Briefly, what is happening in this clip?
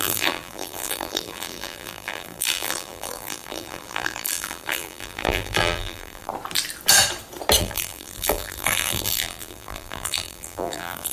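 A metal fork clinking and scraping on a ceramic plate while gathering chow mein noodles, in scattered irregular clicks, along with close-up chewing of the noodles.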